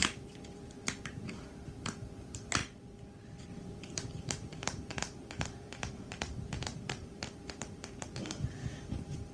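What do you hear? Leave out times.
Fingernails tapping and clicking on a phone case and its PopSocket grip in quick, irregular taps, over a faint steady hum. Three short, louder bark-like yelps break in.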